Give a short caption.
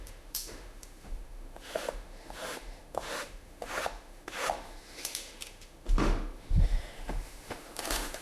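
Hands tearing and crinkling the plastic shrink-wrap on 2017 Panini XR football card boxes and handling the cardboard boxes and foil packs: irregular crackling, tearing and small clicks.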